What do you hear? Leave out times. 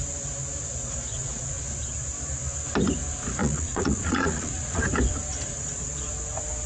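Metal clinks and knocks as a new master cylinder is set onto the power brake booster's mounting studs and its nuts are run down.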